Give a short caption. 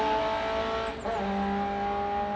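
Racing car engine under hard acceleration on a hillclimb.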